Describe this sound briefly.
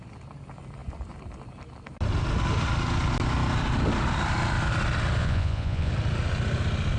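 Motorcycle riding sound, filmed from the bike: a steady engine note under loud wind rushing over the camera's microphone.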